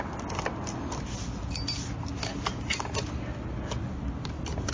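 Scattered light metallic clicks and clinks of a Stihl MS 461 chainsaw's chain and guide bar being handled and worked off the saw body, with a few sharper clicks in the middle.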